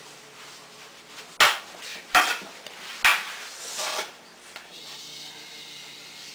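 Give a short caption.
Homemade prop swords striking each other in a mock sword fight.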